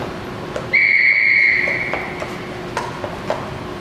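Start signal for a show-jumping round: a single steady high tone sounds about a second in, holds for about a second and fades away, telling the rider to begin the course.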